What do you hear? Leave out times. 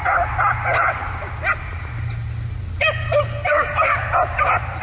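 A pack of beagles baying while running a rabbit, many short yelping calls overlapping one another.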